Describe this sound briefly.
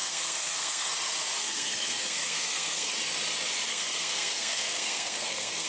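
IxirPro 30 oz spray foam can on its applicator gun, hissing as foam is sprayed.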